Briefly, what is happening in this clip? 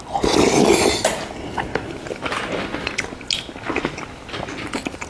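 Eating thick yogurt: soft, wet mouth sounds of swallowing yogurt off a wooden spoon.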